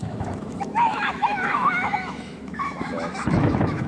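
Aerial fireworks bursting, with a low boom about three and a half seconds in, amid the voices and shouts of onlookers.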